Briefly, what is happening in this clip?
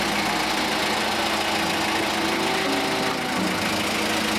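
Hyundai H100 light truck's diesel engine running steadily with a knocking clatter as the truck manoeuvres at low speed.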